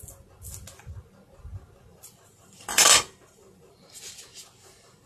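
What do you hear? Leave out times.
Small scissors making a few soft snips through craft foam sheet.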